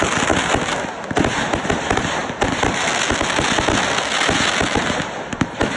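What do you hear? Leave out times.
Consumer fireworks going off in a dense barrage of pops, bangs and crackling stars.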